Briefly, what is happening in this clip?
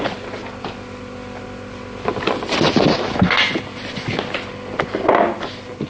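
Handling noises on a table.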